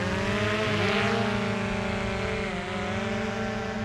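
DJI Mavic 2 Pro quadcopter's propellers spinning up on auto takeoff, a whine rising steeply in pitch for about the first second as it lifts off, then settling into a steady hover hum with a brief dip in pitch about three seconds in.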